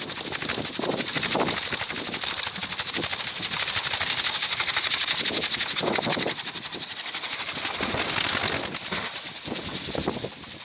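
Large kitanah-wood kolecer (Sundanese wind propeller) spinning in the wind on its bamboo pole, giving a steady, rapid rumbling whir that eases off in the last couple of seconds.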